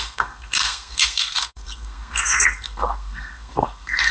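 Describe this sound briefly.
Biting and chewing a frozen passion-fruit ice cup: irregular, sharp crunches of ice breaking between the teeth.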